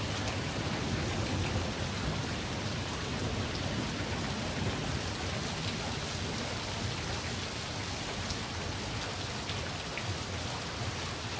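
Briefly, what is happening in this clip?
Steady heavy rain falling, with low rolls of thunder.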